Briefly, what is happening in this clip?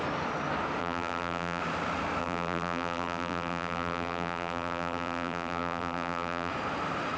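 Several Alco diesel locomotives running as they pull a freight train slowly past.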